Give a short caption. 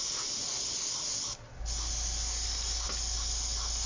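Airbrush spraying olive drab paint in bursts, a steady hiss cut by three brief pauses on the trigger.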